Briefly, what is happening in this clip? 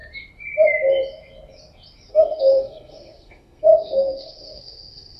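Male common cuckoo calling its two-note "cuck-oo".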